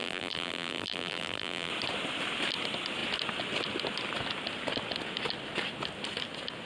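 Footsteps crunching on a loose gravel track, with irregular sharp clicks of stones underfoot.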